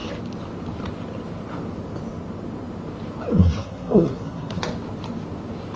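A Dogue de Bordeaux–Rottweiler cross gives two short vocal sounds, each sliding quickly down in pitch, about three and a half seconds in and again half a second later.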